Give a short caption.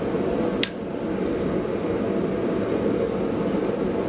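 Hand hammer striking a red-hot, fluxed stack of Damascus steel billets on an anvil to set a forge weld.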